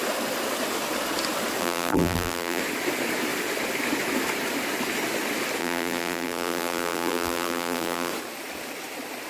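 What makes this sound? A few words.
hand saw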